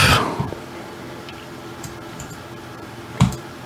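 A single sharp click of a computer mouse button about three and a half seconds in, against faint room tone, after a breath that trails off at the start.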